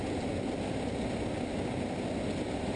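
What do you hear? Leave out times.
Vervaet sugar beet harvester working in the field, heard close up at its lifting unit: a loud, steady mix of diesel engine and machinery running, with no change in pace.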